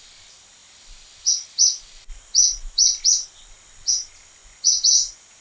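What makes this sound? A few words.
bird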